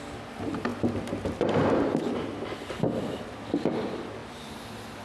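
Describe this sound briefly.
Steel gear cluster from a LeBlond lathe's quick-change gearbox being pulled out of its cast-iron housing and laid on a wooden workbench.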